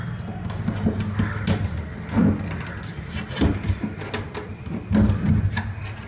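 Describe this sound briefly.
Irregular plastic clicks and knocks as the lower service cover of an IFB front-loading washing machine is pried off and handled to reach the drain filter and drain hose.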